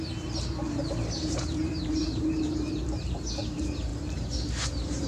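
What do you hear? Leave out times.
Backyard chickens clucking.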